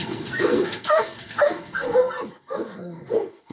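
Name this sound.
dog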